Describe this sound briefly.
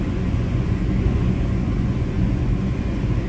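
Electric bounce house blower running steadily: a constant rushing noise with a low rumble underneath.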